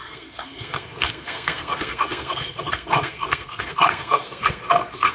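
Chef's knife chopping garlic cloves on a plastic cutting board: quick, uneven taps of the blade against the board, a few a second, starting about half a second in and growing louder toward the end.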